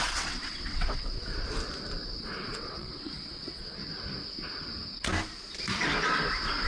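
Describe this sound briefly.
Steady high-pitched insect chorus, with scattered clicks and rustles from someone moving through brush and leaf litter.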